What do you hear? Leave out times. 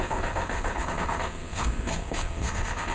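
A hand rubbing and brushing across paper.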